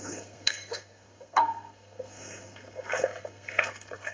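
A spoon clinks against the rim of a pressure cooker as spice powder is tipped in, with a sharp ringing tap about one and a half seconds in. After that, a run of small scraping clicks as the spoon stirs the thick sambar.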